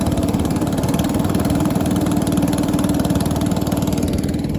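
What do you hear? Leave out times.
Small boat engine running steadily as the boat travels.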